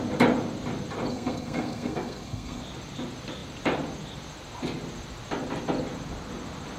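Sharp metallic clanks and knocks of a steel handle being screwed onto the sheet-metal back of a Pit Boss smoker with a screwdriver; the two loudest come near the start about a second apart, then scattered lighter clicks.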